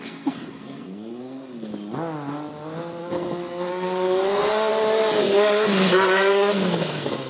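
Stunt motorcycle's engine revving up and down, then held at high revs and loudest through the second half as the bike is ridden on one wheel.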